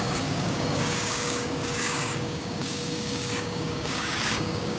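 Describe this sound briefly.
Small canister vacuum cleaner running steadily with a constant motor hum and a thin high whine, sucking up bugs through its hose nozzle.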